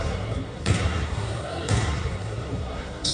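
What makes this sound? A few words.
basketball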